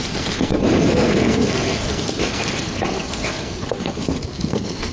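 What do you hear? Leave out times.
Ground firework fountains hissing steadily as they spray sparks, with scattered sharp cracks and pops.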